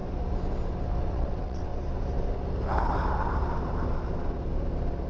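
Harley-Davidson Street Glide Special's V-twin running at light throttle on a downhill run: a steady low rumble under rushing wind, with a brief louder rush about two and a half seconds in.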